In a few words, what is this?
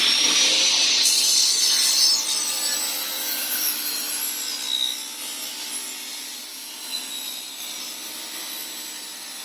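table saw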